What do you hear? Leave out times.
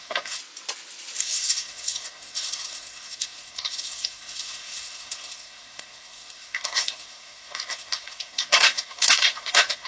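Chef's knife chopping vegetables on a plastic cutting board: irregular knocks of the blade striking the board.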